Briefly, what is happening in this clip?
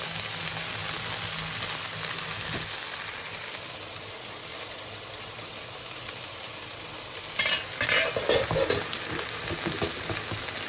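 Diced chicken breast sizzling steadily in oil in a frying pan on reduced heat, with freshly chopped herbs and garlic added.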